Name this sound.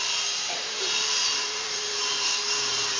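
power tool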